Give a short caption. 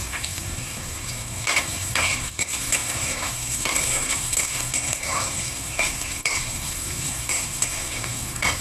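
Chopped red onions sizzling in hot oil in a metal wok, with a metal spatula scraping and clinking against the pan as they are stirred.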